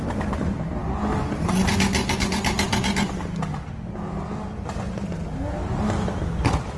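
Modified cars' engines running at idle with brief rev blips, and a burst of rapid exhaust crackle, about ten pops a second, lasting under two seconds around the middle.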